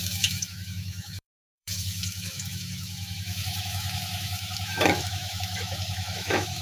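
Lentil-paste fritters (bora) sizzling in hot mustard oil in a steel kadai, a steady hiss. Two short knocks come in the second half, about a second and a half apart, and the sound drops out for a moment about one and a half seconds in.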